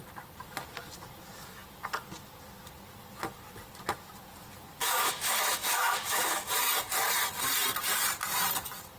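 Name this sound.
saw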